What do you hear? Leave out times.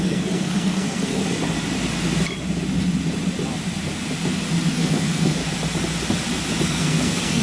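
Steam locomotive with a steady, loud hiss of escaping steam over a low rumble of the train.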